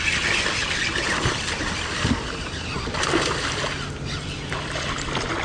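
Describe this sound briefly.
A hooked largemouth-type bass splashing at the water's surface as it is reeled to the boat.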